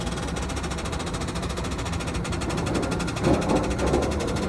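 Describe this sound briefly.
Diesel engine of a loaded dump truck running with a steady low hum and rhythmic clatter as the truck reverses, heard from the driver's seat.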